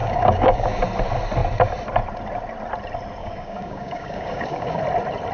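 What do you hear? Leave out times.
Scuba diver breathing through a regulator underwater, heard through the camera's waterproof housing.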